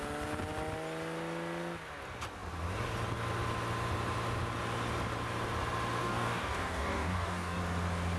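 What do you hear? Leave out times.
E-Type Jaguar's straight-six engine heard from inside the open car as it accelerates.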